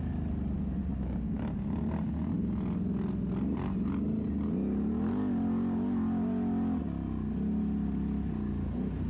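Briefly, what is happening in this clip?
ATV engine running along a rough dirt trail, its pitch rising and falling with the throttle, with scattered knocks and rattles from the bumpy ground.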